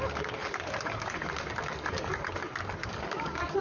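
Audience applauding: dense, irregular hand clapping with crowd voices mixed in.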